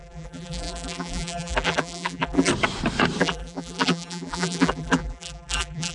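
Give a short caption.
Sailboat deck hardware being worked by hand: a sheet car is slid along its metal deck track with rubbing and irregular clicks.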